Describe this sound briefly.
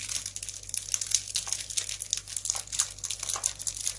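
Small plastic parts packet crinkling and crackling as it is twisted and pulled at, resisting being torn open.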